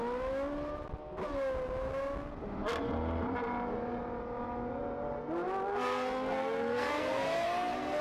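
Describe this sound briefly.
Ferrari F12 V12 and 458 Italia V8 engines, both on aftermarket Kline Innovation exhausts, accelerating hard and revving through the gears. The pitch climbs.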